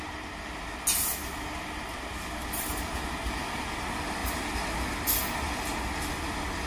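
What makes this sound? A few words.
passenger train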